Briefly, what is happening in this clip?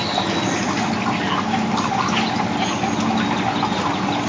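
Steady trickle of water running into an above-ground swimming pool, growing slowly louder, with a steady low hum underneath and a few faint bird chirps.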